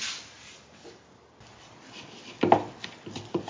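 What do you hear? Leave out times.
Household handling sounds: scattered knocks and clicks, with two spells of steady hiss that start and stop abruptly.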